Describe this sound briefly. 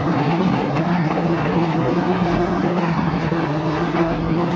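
Vibrating table for casting concrete paver blocks running: a steady, unchanging hum with a dense rattle over it.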